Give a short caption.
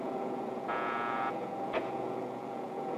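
Punched-tape-controlled drilling machine running with a steady hum and whine.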